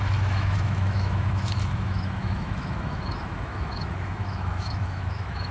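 Chrysler 392 Hemi V8 idling steadily, a low even rumble. There are two sharp clicks at the start and faint high chirps throughout.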